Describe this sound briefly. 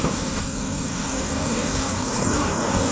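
Hyundai R210W-9S wheeled excavator's diesel engine running steadily while it digs, with a steady hiss over the engine hum.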